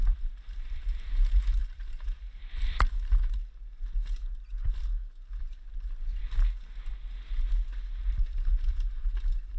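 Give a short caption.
Santa Cruz V10CC downhill mountain bike ridden fast down a dry, dusty dirt trail. Tyres hiss and crunch over loose dirt, and the bike clatters with frequent sharp clicks and rattles. A steady low wind rumble on the camera's microphone runs underneath.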